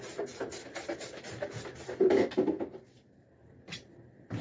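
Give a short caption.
Handling and cleaning noises at a bathroom washbasin: scattered knocks and clatters of plastic bottles and items on the counter.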